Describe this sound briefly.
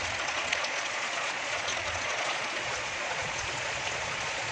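Steady rain falling on garden plants and ground, with fine ticks of individual drops.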